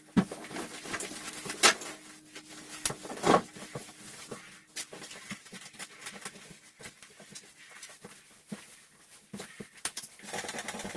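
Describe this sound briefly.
Scattered clicks, knocks and scrapes of floor-cleaning work with a scraper and mop on a tiled bathroom floor.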